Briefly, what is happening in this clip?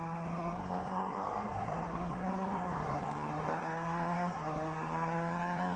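Ducati 1199 Panigale's Superquadro V-twin through a Termignoni exhaust, heard from on board: the engine revs up hard through the gears, its pitch rising and dropping back at each upshift.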